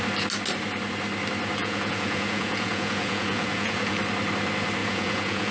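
A few light plastic clicks in the first second as a small LCD module and its clear plastic frame are handled on a circuit board, over a steady background hum.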